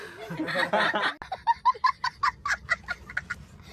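A small boy laughing hard in rapid, high-pitched bursts, about five a second, over the low hum of a car interior; a brief stretch of voices comes before it.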